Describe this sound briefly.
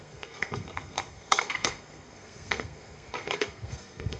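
Irregular clacks, taps and knocks of black platform wedge shoes being picked up and handled, with small handling rustles in between.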